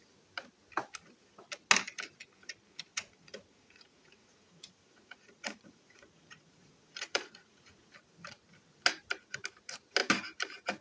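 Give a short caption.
Small clicks, taps and rattles of hard plastic toy-train parts being handled, with a small screwdriver driving screws into the plastic chassis.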